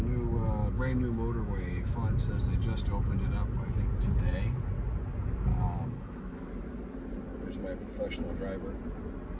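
Car cabin road and engine rumble from a moving car, loud and low, easing off about six seconds in, with a man's voice over it.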